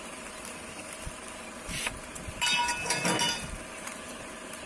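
A metal skewer clanks and rattles against a charcoal barbecue grill for about a second, its strikes ringing, about two and a half seconds in, as the roasting pork is turned. A steady hum runs underneath.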